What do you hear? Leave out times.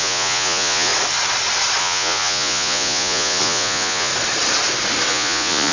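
High-pressure car wash spray wand blasting water over an engine bay.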